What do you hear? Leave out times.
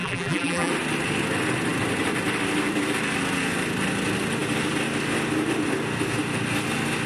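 Small engine-driven wood chippers running and shredding tree branches: a steady engine drone under the noisy grinding of wood being chipped.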